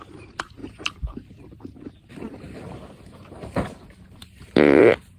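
A single loud, rasping fart about five seconds in, lasting about half a second, with faint ticks and rustles around it.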